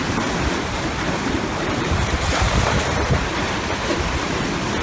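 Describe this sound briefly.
Surf washing against jetty rocks, with wind buffeting the phone's microphone.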